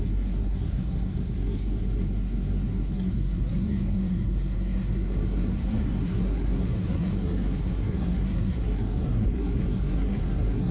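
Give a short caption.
Steady cabin noise inside a passenger jet during its landing approach and touchdown, with a low engine hum that slowly falls in pitch.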